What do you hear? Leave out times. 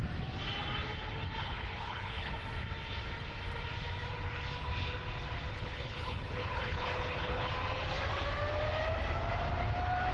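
Jet airliner's engines spooling up for take-off.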